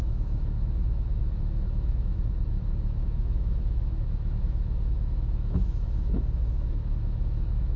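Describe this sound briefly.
Car engine idling steadily while the car stands in traffic, heard from inside the cabin.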